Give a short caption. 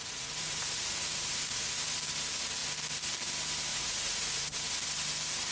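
Steady hiss of an old analogue tape transfer with a faint hum underneath.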